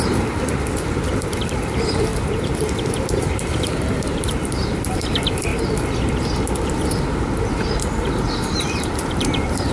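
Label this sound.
bird wings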